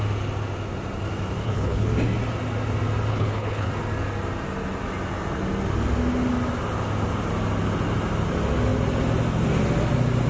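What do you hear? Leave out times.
Heavy diesel engines of a mining excavator and haul truck running, the deep engine note swelling and easing several times as the machines work under load.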